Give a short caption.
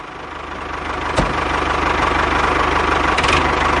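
A model tractor's motor runs with a steady engine-like drone in two stretches.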